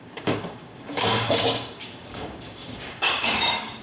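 Black pepper being added to a pizza from a kitchen pepper container: a few short rattling, clattering sounds, the loudest about half a second in and another near the end.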